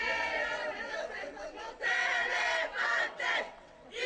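A crowd of young people chanting and shouting together. One continuous phrase is followed by three short, loud bursts in the second half, and the voices fall away just before the end.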